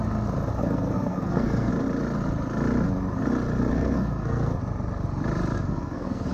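Dirt bike engine heard from on the bike while riding a motocross track, its revs rising and falling again and again with the throttle.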